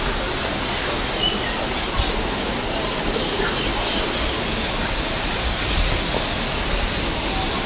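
Steady rushing of a tall waterfall plunging into a pool, with a couple of faint bird chirps about one and a half seconds in.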